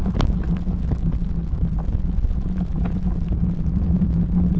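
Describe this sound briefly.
Bicycle rolling along a park path: a steady low rumble of tyres on the path, with a hum and wind on the microphone, broken by several sharp knocks and rattles from the bike over bumps.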